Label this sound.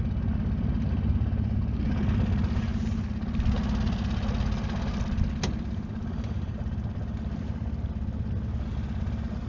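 outboard motor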